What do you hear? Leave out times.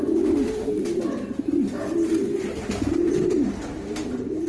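Racing pigeons cooing, overlapping coos rising and falling one after another without a break.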